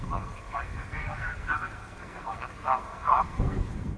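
A distant, thin-sounding voice in short broken phrases, like speech over a two-way radio, with a steady low rumble underneath. The voice is loudest near the end.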